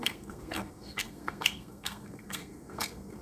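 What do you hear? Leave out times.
Close-up chewing of rice and rohu fish curry eaten by hand.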